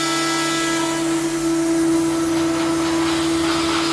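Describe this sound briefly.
SKX-CNC-6000 aluminium profile CNC milling machine running its program: a steady high spindle whine, with stretches of rougher cutting noise that come and go as it mills the aluminium profile.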